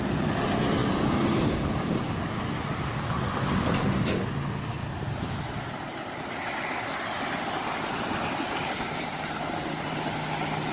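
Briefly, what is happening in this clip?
Continuous noise of freeway traffic: tyres and engines of cars and trucks on a multi-lane highway.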